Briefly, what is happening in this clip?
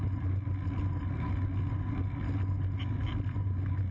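Steady low rumble of wind buffeting and road vibration on a GoPro Hero 2 mounted on a moving bicycle's seat post, with a thin steady tone running under it.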